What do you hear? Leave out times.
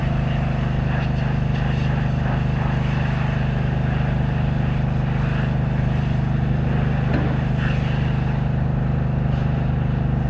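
Pressure-washer spray hissing against a semi truck's wheels and fuel tank over a steady engine hum.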